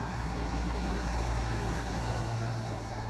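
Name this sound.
pickup truck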